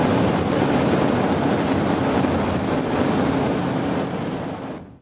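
Car driving through a road tunnel: a steady rushing road and traffic noise with a faint low hum, fading out just before the end.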